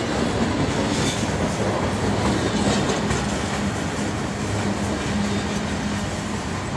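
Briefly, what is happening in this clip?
CN freight train's cars rolling past at close range, a long steady rumble of wheels on rail.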